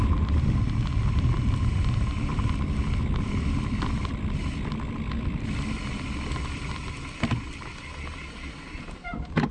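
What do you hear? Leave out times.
Wind rumbling over the microphone of a bicycle-mounted camera while riding.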